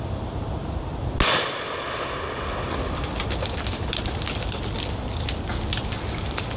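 A single shot from a side-by-side 12-bore shotgun about a second in, fired at a wood pigeon and bringing it down. The report is followed by a drawn-out rumble that fades over a couple of seconds, then scattered faint clicks and snaps.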